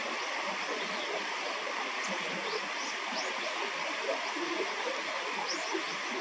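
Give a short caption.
Steady rush of flowing stream water.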